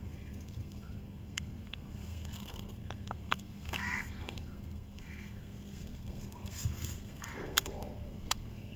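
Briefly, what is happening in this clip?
Paper candy wrapper crinkling and rustling as it is peeled off a stick lollipop, with scattered sharp clicks.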